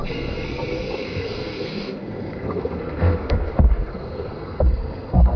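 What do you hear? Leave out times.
A scuba diver breathing through a regulator underwater.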